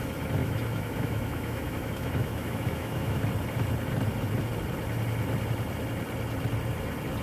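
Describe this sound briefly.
1998 Hummer H1's 6.5-litre turbo-diesel V8 running at low speed and about 1,200 rpm, heard from inside the cab.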